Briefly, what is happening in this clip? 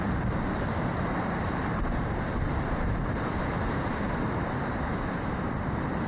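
Sea surf breaking and washing over coastal rocks: a steady rush of churning water, with low gusts of wind buffeting the microphone.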